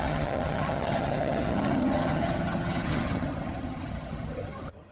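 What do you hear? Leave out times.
Volvo 240 rally car's engine revving hard as it drives through a corner and past, its note climbing, with heavy tyre and road noise.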